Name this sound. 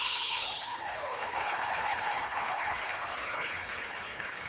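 applause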